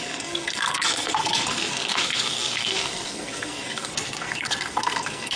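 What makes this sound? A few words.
aquarium filter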